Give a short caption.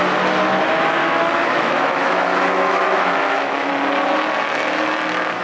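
Classic racing cars' engines running hard on a circuit, several at once, each climbing in pitch as it revs and dropping sharply at each gear change as the cars sweep past one after another.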